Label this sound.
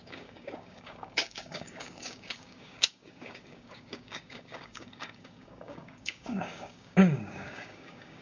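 eating noodles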